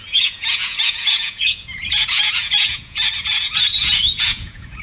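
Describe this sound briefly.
Many small birds chattering in bouts with short pauses.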